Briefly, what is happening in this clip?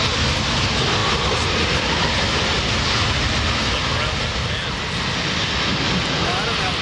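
Boeing C-17 Globemaster III's four turbofan jet engines running steadily and loudly as the transport taxis on the ramp.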